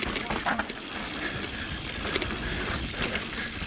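Mountain bike rolling fast down a dirt trail: a steady rush of tyre and wind noise, with small rattles and knocks from the bike over bumps and stones.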